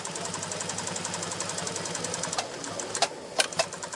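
JUKI LU-2810A industrial lockstitch sewing machine with edge trimmer, running fast and steadily as it sews and trims the fabric edge, then stopping about two-thirds of the way through. A few sharp clicks follow near the end.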